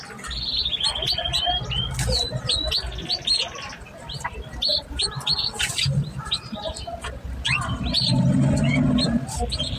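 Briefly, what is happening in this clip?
Small birds chirping in many short, high, quick notes, with a few low rumbles in between.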